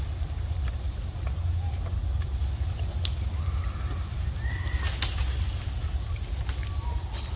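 Forest ambience: a steady high-pitched insect drone over a constant low rumble. A few short chirped calls come about halfway through and again near the end, and a few sharp clicks are scattered through.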